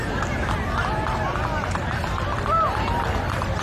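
Indistinct background voices of people talking, with quick repeated ticking sounds through most of it.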